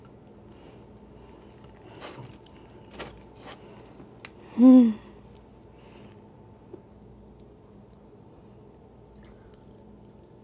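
Soft wet squishing and small clicks as a piece of lobster meat is dipped and worked through thick melted cheese sauce by hand. A brief voiced exclamation about five seconds in is the loudest sound.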